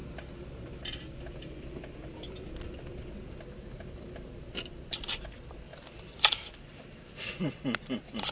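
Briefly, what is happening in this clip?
Car engine running low and steady at crawling speed on a rough track, heard from inside the cabin, with scattered clicks and rattles from the car jolting over bumps.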